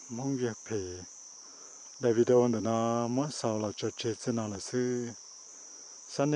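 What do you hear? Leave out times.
A steady, high insect chorus, with a man's voice over it in phrases separated by short pauses; the voice is the loudest sound.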